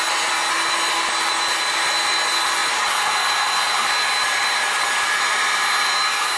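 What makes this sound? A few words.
heat gun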